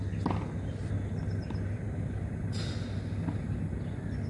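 A tennis racket hits a ball once about half a second in: a single sharp pop with a short ring. A steady low hum runs underneath.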